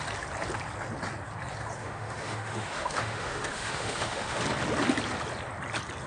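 Small waves lapping and splashing against shoreline rocks, a steady wash of water with scattered small splashes, with some wind.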